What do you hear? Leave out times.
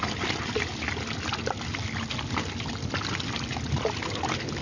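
Water trickling and splashing, with many small quick flicks and patters: a netful of small live fish flapping against a wet mesh net as hands scoop through them.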